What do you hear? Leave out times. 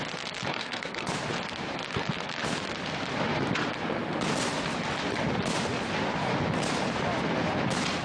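Aerial fireworks display.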